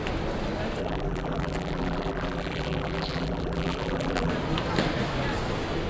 dubai, airport, transit zone
inside the airport transit zone at the luggage check
international soundmap - topographic field recordings and social ambiences